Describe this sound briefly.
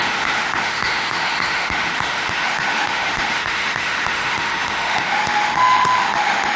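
Audience applauding.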